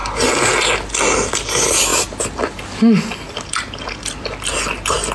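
Close-up eating sounds of a raw marinated giant prawn: biting and chewing, with crackling and clicking as the shell is peeled apart by hand. A short hum of the voice about two and a half seconds in is the loudest sound.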